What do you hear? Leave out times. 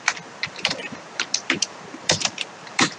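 Typing on a computer keyboard.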